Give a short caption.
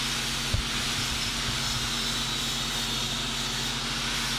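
Steady hiss with a low hum: workshop background noise, such as a running fan or other shop machinery.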